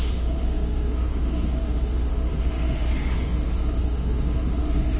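Steady electrical mains hum with thin, constant whining tones from the recording setup. Faint scratching of a marker on a whiteboard comes through about halfway through and again near the end.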